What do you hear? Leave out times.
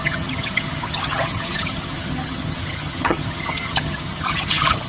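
Hands splashing and sloshing in shallow muddy paddy water while groping in the mud for fish, with scattered small splashes and knocks over a low steady rumble.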